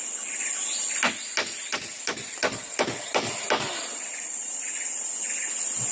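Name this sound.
hammer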